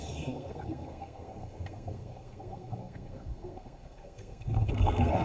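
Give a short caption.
Scuba diver's exhaled bubbles from a regulator, heard underwater through a GoPro housing.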